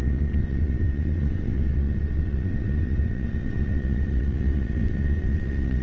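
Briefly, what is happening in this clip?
Airbus A330-300 jet engines at takeoff thrust, heard from inside the cabin beside the wing: a steady loud roar with a high whine over heavy runway rumble.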